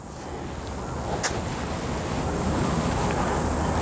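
A golf iron brushing the turf in a half practice swing: one short, sharp strike about one and a half seconds in. A steady high insect drone runs throughout, under a low noise that grows steadily louder.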